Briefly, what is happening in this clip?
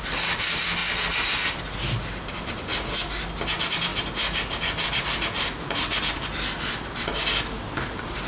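A chalk pastel stick rubbing on textured pastel paper in short, repeated scratchy strokes as the highlight areas are filled in with light colour. The sound is quiet.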